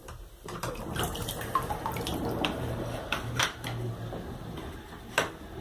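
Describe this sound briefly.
The last of the bathwater draining down the plug hole: gurgling and sucking, with many sharp pops and a low hum in patches.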